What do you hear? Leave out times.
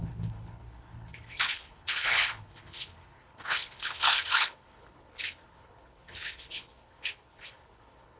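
Hands coiling old steel guitar strings: irregular clicks, scrapes and rustles of the wire.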